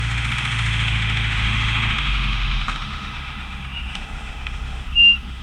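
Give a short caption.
A car engine running steadily.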